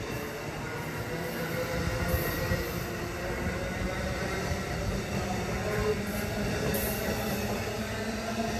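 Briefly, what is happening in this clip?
Amtrak Amfleet passenger coaches rolling past: a steady rumble of wheels on rail with thin squealing tones from the wheels over it.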